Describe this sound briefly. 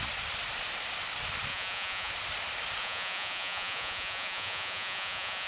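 Fountain water pouring over the rim of a basin in a wide curtain and splashing into the pool below, a steady rushing splash.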